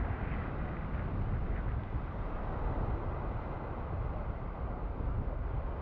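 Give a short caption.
Jet airliner passing low overhead, a steady deep roar.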